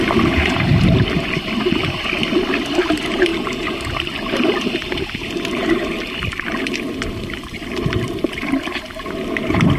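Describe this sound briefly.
Water rushing and gurgling around an underwater camera while snorkeling, with irregular low surges and thumps.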